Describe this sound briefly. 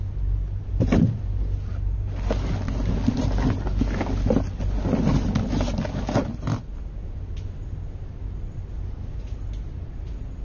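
Handling noise in a small boat as a freshly caught fish is stowed: a sharp knock.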